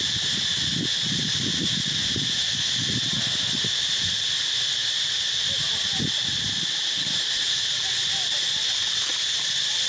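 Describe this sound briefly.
Steady, unbroken high-pitched drone of an insect chorus in forest.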